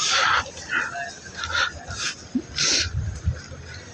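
An animal calling in about five short, sharp sounds spread over a few seconds. The loudest comes about three seconds in.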